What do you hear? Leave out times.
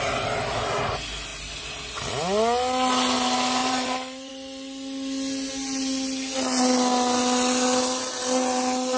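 Tornador Vac air-powered vacuum running.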